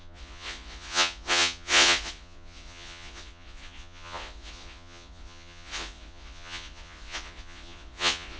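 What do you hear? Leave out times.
Plastic bag and bubble wrap crinkling and rustling as they are pulled off a packed model-aircraft part.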